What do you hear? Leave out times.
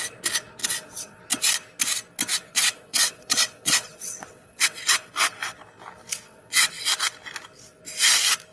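Long-handled metal spade scraping and chopping into dry sandy soil.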